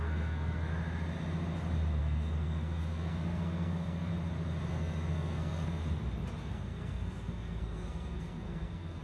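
Scania L113CRL bus's rear-mounted six-cylinder diesel engine pulling under load, heard from inside the passenger saloon while the bus drives along. A faint high whine fades out about a second in, and about six seconds in the engine note drops back as the load eases.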